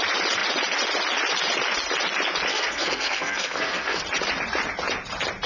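A small audience clapping, dense at first, then thinning and dying away near the end.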